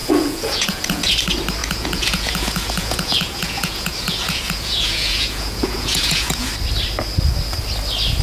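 A spoon beating a creamy mixture in an enamel pot, clicking rapidly and evenly against the sides for several seconds. Birds chirp throughout.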